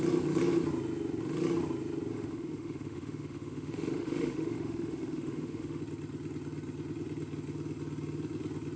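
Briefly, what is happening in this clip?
Scooter-based 250cc L-twin engine running on a bench while its carburettors are adjusted.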